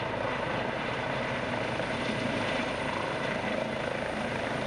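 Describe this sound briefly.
Airbus EC135 air-ambulance helicopter hovering low and landing, its main rotor and twin turbines running steadily.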